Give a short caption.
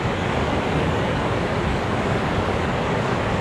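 Rushing water of a creek running high after rain: a steady, even hiss with no breaks.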